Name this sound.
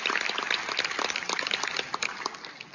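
applause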